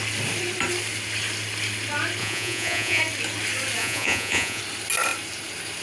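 Chicken pieces and green chilies sizzling as they fry in a pot on a gas stove, with a steady hiss. Several sharp knocks against the pot during stirring, the loudest a cluster of three or four in the second half.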